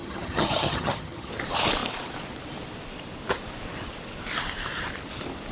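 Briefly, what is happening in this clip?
Irregular crunching steps of boots on gravel, with the rustle of a fabric bag being carried and set down on the gravel.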